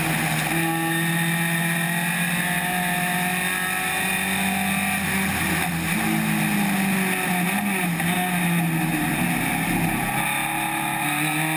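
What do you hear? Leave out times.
Engine of an open-cockpit vintage race car heard onboard, running hard at high revs with wind noise.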